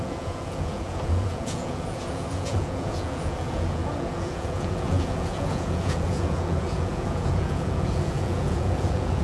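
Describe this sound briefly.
Tram running, heard from inside the car: a steady low rumble of wheels on rails, with a few short knocks, growing louder as the tram gathers speed.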